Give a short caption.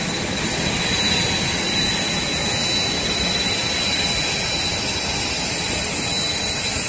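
Jet aircraft on the apron: a steady rushing hiss with a thin high-pitched whine held throughout, from a Boeing 737-800 standing at the gate.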